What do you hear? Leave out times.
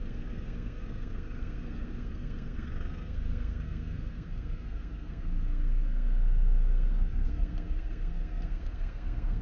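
Car engine idling steadily, heard from inside the car.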